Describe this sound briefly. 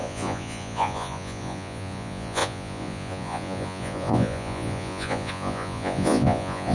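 A person eating rice and mutton gravy by hand from a banana leaf: scattered wet mouth smacks and chewing clicks.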